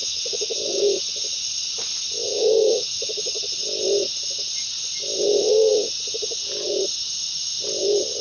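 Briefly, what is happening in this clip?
Fruit dove (walik) cooing over and over.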